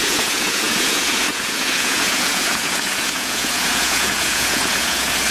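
Hot oil in a turkey fryer pot frying violently and sizzling around a whole turkey just lowered into it, a dense steady hiss. The violence comes from water draining off the turkey into the hot oil.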